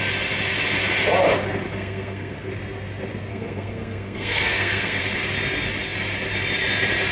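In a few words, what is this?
hot air gun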